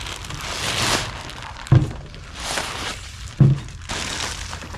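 Plastic packaging bag rustling and crinkling as it is worked off a portable power station, with two short, dull thumps, one a little past one and a half seconds in and a louder one about three and a half seconds in.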